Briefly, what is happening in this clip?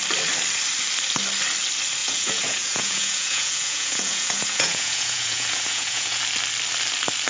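Boiled potato pieces sizzling steadily in hot oil in a metal kadhai, with repeated scrapes and clinks of a metal spatula against the pan as they are stirred.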